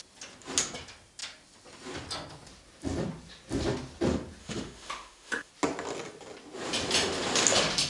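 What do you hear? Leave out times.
Knocks, taps and rustling from hands working cable along a wood-framed wall.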